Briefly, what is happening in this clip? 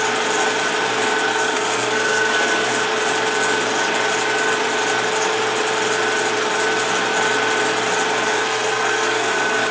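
Movie projector running as the old silent film is played: a steady mechanical whir with a constant hum and a higher whine.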